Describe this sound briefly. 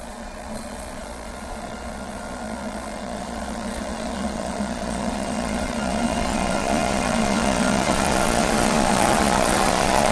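Indian Railways WAG-9HC electric locomotives approaching and passing close by at the head of a container train. A steady electric hum and the rolling rumble of wheels on rails grow steadily louder as the locomotives draw level.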